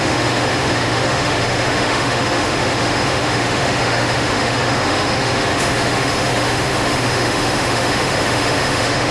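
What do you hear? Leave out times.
Loud, steady drone of ship engine-room machinery.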